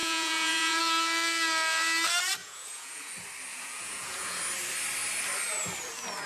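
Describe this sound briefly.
Handheld corded rotary tool running at high speed with a steady high-pitched whine as it cuts a plastic car grille, its pitch sagging a few times as the bit bites into the plastic.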